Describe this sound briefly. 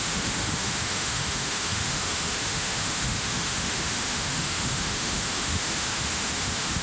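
Waterfall cascading down a steep rock face: a steady, unbroken rush of falling water.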